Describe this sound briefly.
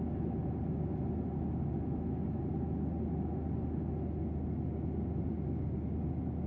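Steady drone of a jet airliner in flight, engine and rushing airflow heard from inside the passenger cabin, low and even without a break.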